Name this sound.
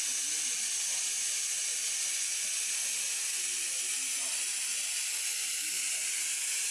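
hiss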